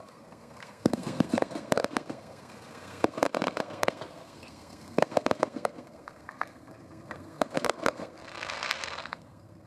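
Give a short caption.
Fireworks display.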